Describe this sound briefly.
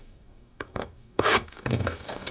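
Clear plastic shrink wrap being torn and crinkled off a sealed box of trading cards: irregular crackling, with a few sharper snaps as it rips.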